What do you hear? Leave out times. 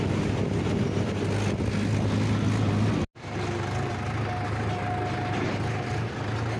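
Mahindra 585 XP Plus tractor's four-cylinder diesel engine running steadily under way, heard from the driver's seat.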